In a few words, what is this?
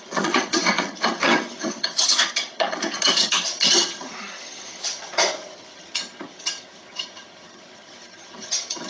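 ratchet wrench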